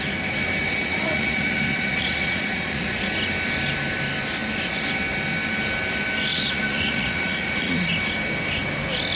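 A flock of black birds calling, short high calls coming every second or two, with a few louder ones near the end. A steady high whine runs underneath.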